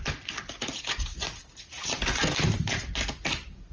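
Tarot cards being shuffled and handled: a quick, irregular run of light papery clicks and flicks.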